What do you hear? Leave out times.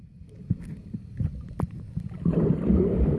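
Muffled underwater water noise picked up by a camera held in the sea.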